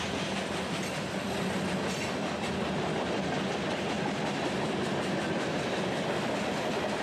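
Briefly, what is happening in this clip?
Freight train of loaded CSX covered hopper cars rolling past close by, a steady loud rumble of wheels on rail with a low hum.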